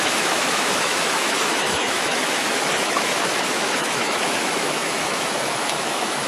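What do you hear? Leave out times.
Steady rush of water from a shallow rocky stream tumbling over stones in small cascades, with a waterfall just upstream.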